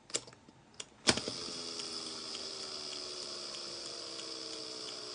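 Abu Garcia Ambassadeur 5500C baitcasting reel set spinning with a sharp click about a second in, then its handle, gears and spool free-spinning with a steady whir whose tones slowly drop in pitch as it winds down. The reel is freshly tuned and run with no brake and minimal oil, so it keeps spinning a long time. A few light clicks of fingers on the reel come before.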